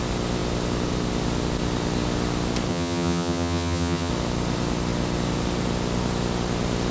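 Steady hiss with a low electrical hum underneath: the recording's background noise, with no distinct event.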